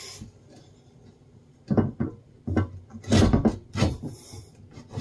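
Seat post being pushed and twisted down into a bicycle frame's seat tube: a series of short scraping rubs and knocks, the loudest about three seconds in.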